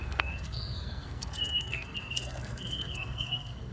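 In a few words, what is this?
animal paws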